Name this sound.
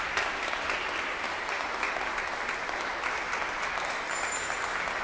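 applause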